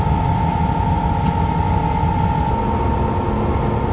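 Steady industrial plant machinery noise: a dense low rumble with a constant high whine, which dips slightly in pitch a little over halfway through.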